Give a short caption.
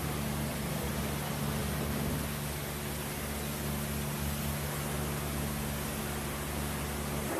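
Car-wash pressure washer spraying, a steady hiss of water.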